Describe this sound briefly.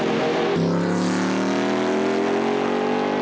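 Chevrolet LS3 6.2-litre V8 engines of Oreca FLM09 racing prototypes passing at speed over several fly-bys.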